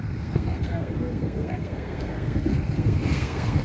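Wind buffeting the microphone: a steady, gusty low rumble.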